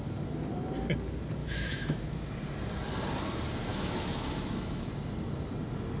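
Inside a Toyota car driving slowly in town traffic: a steady low rumble of engine and road noise, with a sharp click about half a second in and a short hiss just after.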